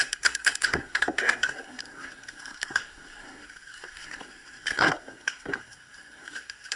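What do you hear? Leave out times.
Paintball markers firing: irregular strings of sharp clicking pops, some in quick rapid-fire bursts.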